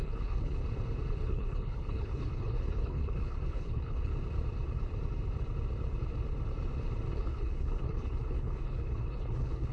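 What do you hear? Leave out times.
Single-engine light aircraft's piston engine and propeller running at low power as the plane rolls out on the runway after landing: a steady, even low rumble.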